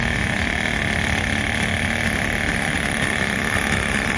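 Small nitro (glow-fuel) engine of a radio-controlled model boat running at a steady high-pitched whine, getting slightly louder as the boat passes close by.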